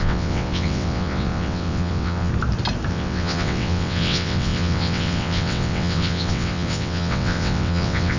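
Battered twigim fritters deep-frying in a wide pan of hot oil: a steady sizzle with many small crackles and pops. A few knife knocks on a wooden cutting board come near the start.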